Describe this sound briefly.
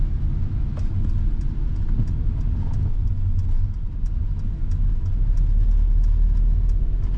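Vehicle driving on a wet road, heard from inside the cabin: a steady low engine and road rumble.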